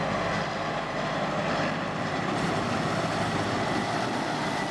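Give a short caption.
Tractor engine working under load while driving a Kverneland Taarup 4232 trailed disc mower cutting standing grass, a steady drone with the whir of the spinning cutter bar. The sound holds even throughout, with only slight dips in level.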